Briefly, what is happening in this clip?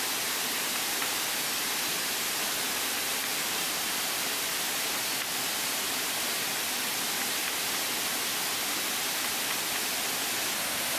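Steady rush of water from a rocky stream tumbling over small cascades, an even hiss.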